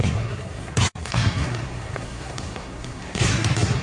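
Sharp thumps of a volleyball being played, echoing in a gym. The loudest comes about a second in and is followed by a brief drop-out of all sound. A few softer knocks come later.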